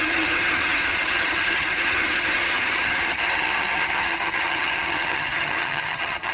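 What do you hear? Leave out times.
Sujata mixer grinder motor running at speed with a loud, harsh noise. The noise comes from a broken motor bearing.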